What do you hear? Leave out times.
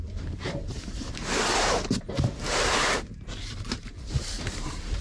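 A heavy cardboard box being turned and handled.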